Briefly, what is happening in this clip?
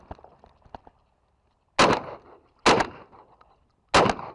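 Three shotgun shots.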